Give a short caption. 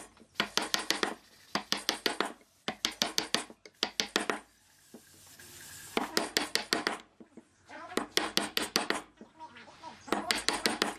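Woodworking hand-tool work.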